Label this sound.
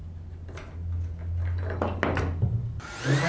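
hammer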